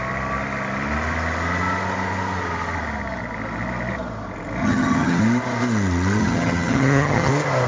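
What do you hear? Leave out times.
Suzuki Samurai 4x4's engine working hard as it climbs a loose sand slope with its wheels spinning.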